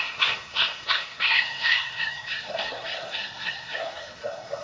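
Šarplaninac puppies about a month old, yipping and whining over and over at about three calls a second. Lower-pitched calls come in near the end.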